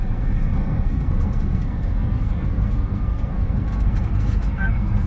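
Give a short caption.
Cessna 172's piston engine and propeller running, heard from inside the cabin as a steady low drone.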